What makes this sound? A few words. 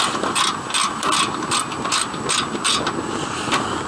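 ratchet wrench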